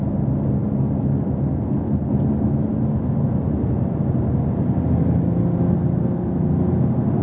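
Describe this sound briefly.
Porsche 911 Turbo S's twin-turbo flat-six and tyre noise heard from inside the cabin at track speed: a steady rumble whose pitch rises and falls as the car accelerates and eases off through the corners.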